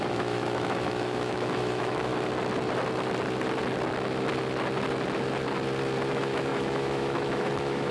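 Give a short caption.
Motorcycle engine running steadily under way.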